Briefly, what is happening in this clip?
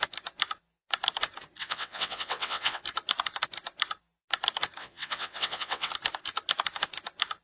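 Computer keyboard typing: rapid, steady keystroke clicks in runs broken by three short pauses.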